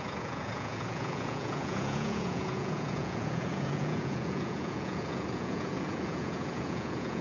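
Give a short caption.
Large diesel bus engines running, mostly idling.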